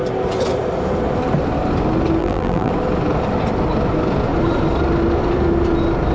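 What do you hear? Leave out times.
Skid steer's diesel engine running under steady load while a hydraulic power rake on the front spins its drum through dry pasture soil, a continuous mechanical din with a humming tone that comes and goes.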